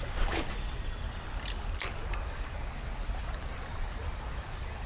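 Insects droning steadily at one high pitch, crickets or cicadas. About half a second in there is a short whoosh, and about two seconds in a single sharp click.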